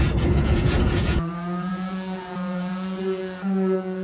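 Scratchy rubbing of a hand working sawdust into a wooden tabletop. About one and a half seconds in it gives way abruptly to a corded electric detail sander running with a steady hum, its pitch wavering slightly as it is pressed over the tabletop with 80-grit paper.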